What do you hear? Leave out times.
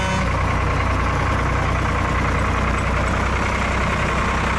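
Large vehicle engine idling steadily with a low, even hum.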